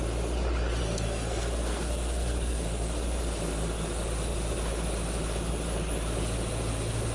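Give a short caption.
Grumalu radio-controlled Caterpillar excavator's hydraulic drive running with a steady hum that steps up and down several times as it works.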